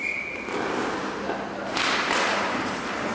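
Ice hockey play in an echoing rink: skates scraping the ice and sticks and puck knocking, with a couple of sharp knocks, under the voices of players and spectators.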